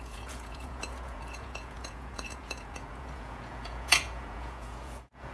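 Light clinks and taps of a ceramic plate and a wire whisk against a stainless steel mixing bowl as chopped onion is tipped in, with one sharper, louder clink about three and a half seconds in. A steady low hum runs underneath.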